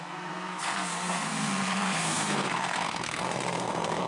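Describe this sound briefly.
Rally car engines at full throttle: one car accelerating away.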